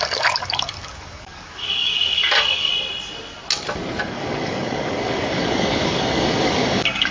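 Cooking oil poured into an iron kadai, splashing and trickling. Then gas hisses at the burner beneath it, a sharp pop about three and a half seconds in as it lights, and the flame keeps up a steady rushing until it cuts off suddenly near the end.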